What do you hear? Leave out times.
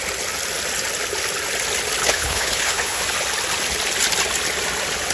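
Shallow stream running over rocks and stones, a steady rushing trickle.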